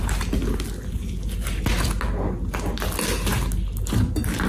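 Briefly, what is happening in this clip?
Thick pink slime being squeezed, stretched and pressed by hand, giving irregular clusters of wet clicks, pops and squelches as trapped air pockets burst.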